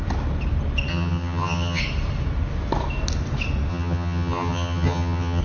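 Scattered sharp knocks of a tennis ball bouncing and being struck on a hard court, with a few short high chirps in between, over a steady low rumble.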